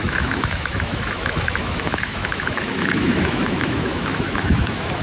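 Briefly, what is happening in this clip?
Rain falling, with scattered drops ticking close by and wind rumbling on the microphone.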